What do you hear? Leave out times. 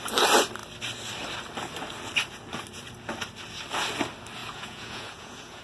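Nylon backpack rustling, with its straps and fittings knocking, as it is handled and put on. The rustles are scattered.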